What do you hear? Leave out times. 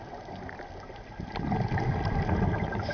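Scuba diver's regulator breathing underwater.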